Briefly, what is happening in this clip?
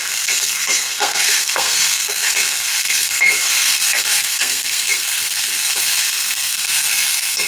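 Onion-tomato masala sizzling in mustard oil in an iron kadhai while a metal spatula stirs it, scraping and clinking against the pan many times.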